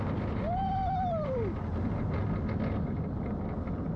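Roller coaster train running along its track with steady wind rush over the microphone, and a rider's single rising-and-falling "whoo" about half a second in.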